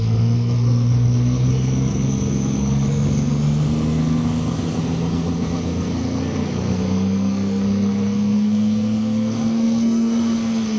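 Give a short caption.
A pulling tractor's engine running hard and loud as it hauls a weight sled down the track.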